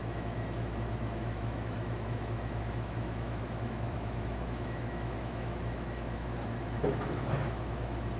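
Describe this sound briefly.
Heavy bone-cutting knife chopping across a pike conger's flesh and fine bones onto a cutting board (honekiri).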